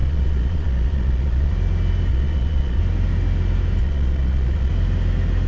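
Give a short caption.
Heavy wrecker's diesel engine running steadily while its boom and slider hydraulics are worked, with a few light clicks and clanks scattered through.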